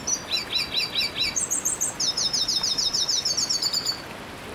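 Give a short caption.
Red siskin singing: a long run of rapid twittering trills and buzzy phrases broken by short pauses, over a steady background hiss.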